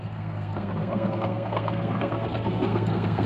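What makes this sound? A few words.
diesel engine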